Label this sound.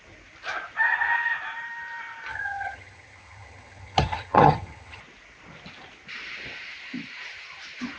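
rooster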